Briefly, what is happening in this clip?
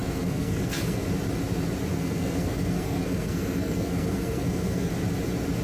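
A car engine running with a steady low rumble of driving noise, its note shifting a few times as the vehicle moves.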